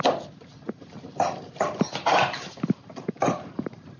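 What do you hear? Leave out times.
Knocks and clatter of a plastic crate being pushed into a wooden frame.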